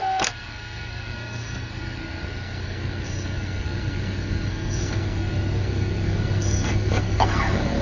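Steady electrical hum made of many held tones, slowly growing louder, with a couple of clicks at the start and faint short high blips at even intervals.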